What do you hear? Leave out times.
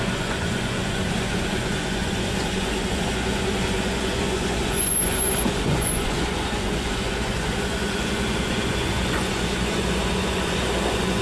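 Automatic Ford Ranger's engine pulling at low revs as the truck crawls over rock ledges.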